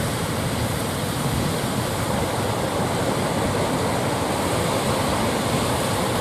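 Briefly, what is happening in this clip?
Rough sea surf breaking and washing in a steady rush, with wind buffeting the microphone in small gusts.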